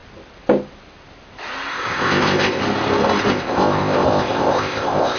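Cordless drill boring out a hole in a thin metal plate: a sharp click about half a second in, then the drill spins up and runs for about four seconds, the bit grinding through the metal, and stops.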